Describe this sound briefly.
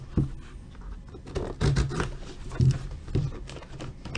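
Fingers scratching and scraping at the plastic shrink wrap and cardboard of a sealed trading-card box, with many small scattered taps and rubbing sounds as it is peeled and turned.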